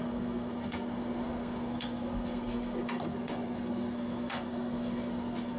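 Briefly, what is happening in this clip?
Air hockey table's blower fan running with a steady hum, with about six sharp plastic clacks as the puck is knocked about by a mallet and against the table.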